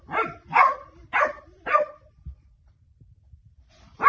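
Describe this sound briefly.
Golden retriever barking.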